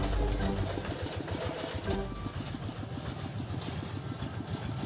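Single-cylinder diesel engine of a Quick two-wheel hand tractor running with a steady, evenly repeating beat.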